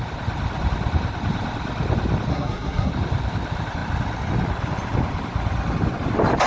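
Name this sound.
tracked carrier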